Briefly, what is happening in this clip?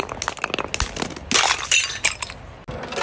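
Bottles tumbling down stone stairs: a run of sharp knocks and glassy clinks as they strike the steps.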